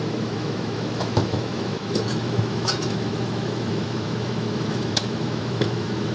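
Steady low mechanical hum of kitchen background noise, with a few light clicks and taps as plastic containers and steel utensils are handled.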